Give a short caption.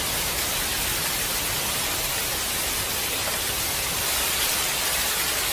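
Steady, even hiss of the recording's background noise with a faint low hum underneath; no distinct eating or drinking sounds.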